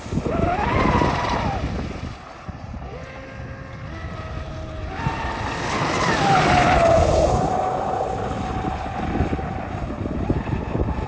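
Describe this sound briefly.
Blackjack 42-inch 8S brushless RC catamaran running fast: the whine of its brushless motor and the hiss of its spray swell and fade as it makes repeated passes.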